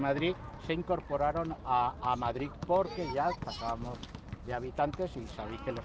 Pacífico, Madrid, Madrid, Spain - Pacífico Puente Abierto - Transecto - 11 - Calle Cocheras. La importancia de las canchas de baloncesto
Pacífico Puente Abierto - Transecto - 11 - Calle Cocheras. La importancia de las canchas de baloncesto